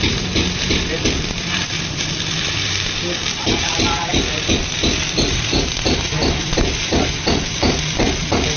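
Stick-welding arc crackling and sizzling steadily as a spindle is welded onto a steel truck axle housing. From about three and a half seconds in, regular sharp clicks, about three a second, run alongside.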